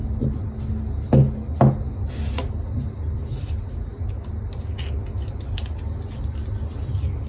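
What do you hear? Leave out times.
Small clicks as a glass ink bottle is capped.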